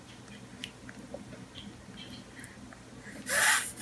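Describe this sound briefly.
A baby mouthing and chewing spoon-fed puree: small wet smacks and clicks of lips and tongue.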